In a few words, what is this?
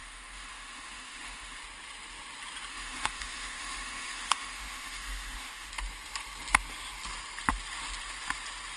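river rapids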